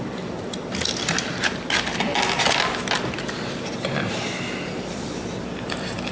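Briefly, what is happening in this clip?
A person biting into and chewing a crunchy breaded, deep-fried chicken wing (McDonald's Mighty Wing), with crisp crunches in bunches.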